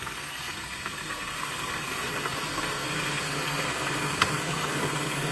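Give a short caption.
Kettle heating water: a hissing rumble that grows steadily louder.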